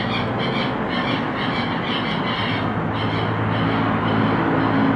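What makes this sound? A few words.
bird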